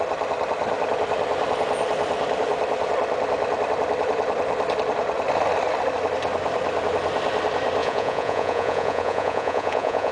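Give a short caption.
Motorcycle engine running steadily close to the microphone, a fast even pulsing, with street traffic around it.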